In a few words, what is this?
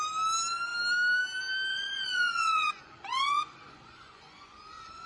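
siren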